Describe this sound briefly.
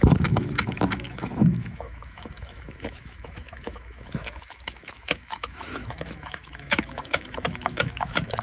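Dog gnawing a large raw meaty bone: a rapid, irregular run of sharp cracks and crunches of teeth on bone.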